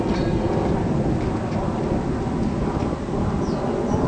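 Steady low rumble of wind buffeting the camera microphone outdoors, with a few faint knocks from the handball game underneath.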